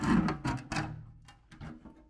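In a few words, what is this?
metal panel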